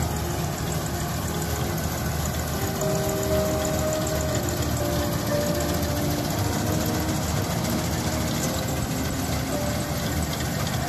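Swaraj combine harvester running steadily under load as it cuts ripe paddy: a constant engine drone with whining tones from the machine coming and going.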